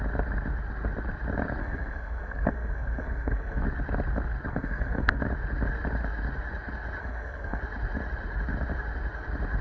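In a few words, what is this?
wind noise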